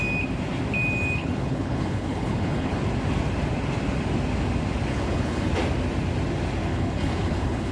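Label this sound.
reversing alarm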